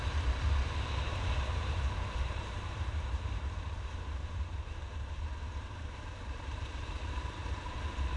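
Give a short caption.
Motorcycle engine running steadily while riding over a dirt trail.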